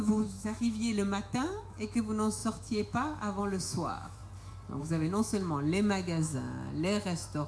Canal, Bruxelles, Belgique - Waterbus on the canal with guide talking